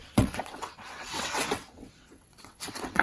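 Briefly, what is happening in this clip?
Picture book being opened by hand, the cover lifted and the first pages turned.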